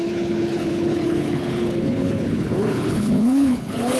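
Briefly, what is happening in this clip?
Ultra4 race buggy engine running hard at high revs, holding a steady pitch with small step changes.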